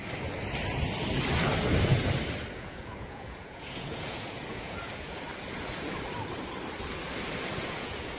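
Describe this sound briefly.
Small waves lapping and washing over sand in shallow seawater at the shoreline.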